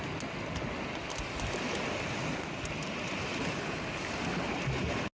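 Small fire of dry sticks and driftwood crackling, with scattered sharp pops over a steady rushing background. The sound drops out abruptly for a moment near the end.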